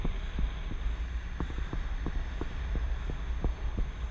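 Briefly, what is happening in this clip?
Wind rumbling over a helmet-mounted GoPro's microphone while cycling, a steady low buffeting, with frequent small irregular knocks from the bike and mount jolting over the path.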